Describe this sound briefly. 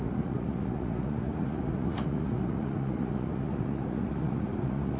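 Steady airliner cabin drone in flight: jet engine and airflow noise heard from a passenger seat, a low, even rush, with a few faint clicks.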